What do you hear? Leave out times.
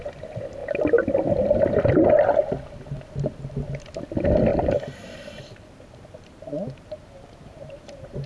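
Scuba diver breathing through a regulator underwater: two exhalations come out as loud rumbling bubble bursts, with a thinner hiss of inhaled air between them.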